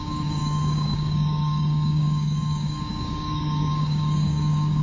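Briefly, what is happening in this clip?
Twin electric motors and propellers of a My Twin Dream FPV model plane in flight, heard from a camera on board: a steady drone with a high, even whine over a rumble.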